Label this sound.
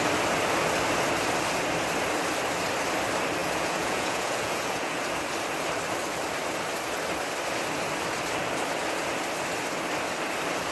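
rain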